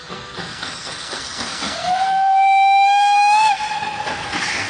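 A Pt47 steam locomotive's steam whistle sounds once for about a second and a half, sliding up in pitch as it opens and then holding steady. Under it runs a constant hiss of escaping steam as the engine gets under way.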